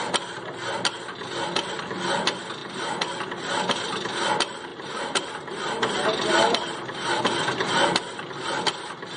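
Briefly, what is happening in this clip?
Horizontal band saw running, its blade cutting through a solid metal round bar with a steady rasping grind and a regular ticking.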